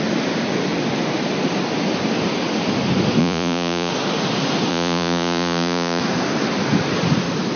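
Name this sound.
ocean surf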